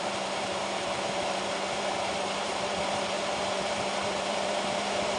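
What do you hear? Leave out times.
Dell BTX CPU cooling fan running at high speed with the CPU at full load: a steady rushing whoosh of air with a hum under it. It speeds up gradually, its pitch and loudness rising slowly as the processor heats.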